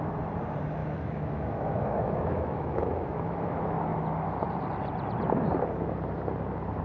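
A vehicle engine idling steadily at a constant low hum over an even background rush.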